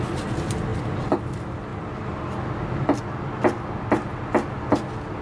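Chef's knife slicing a bundle of shiso leaves into thin strips on a plastic cutting board, the blade knocking sharply on the board: once about a second in, then steadily about twice a second, over a low steady background noise.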